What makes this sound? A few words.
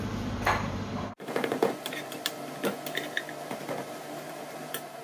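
spatula on pan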